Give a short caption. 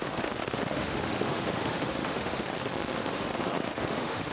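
A racing vehicle's engine running hard, heard as a loud, steady, dense noise mixed with wind buffeting the microphone.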